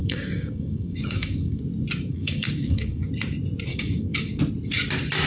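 Scattered light clicks and taps of a TV remote's plastic casing and circuit board being handled, with one louder click about five seconds in.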